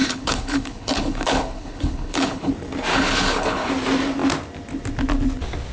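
A pry bar and hammer working loose a sheet of 1/4-inch Masonite on a stage floor: a few sharp knocks and clicks, then a scraping rustle as the loose hardboard sheet is lifted and stood on edge, and a low thump near the end.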